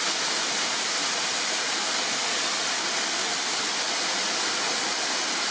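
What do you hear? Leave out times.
Capra Waterfall's water cascading down steep rock ledges: a steady, even rushing with no change throughout.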